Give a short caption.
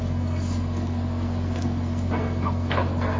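Ship's engine running with a steady low hum under a wash of noise.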